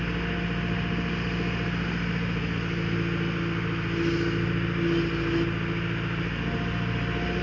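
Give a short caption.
Caterpillar wheel loader's diesel engine running steadily while it pushes a heavy truck.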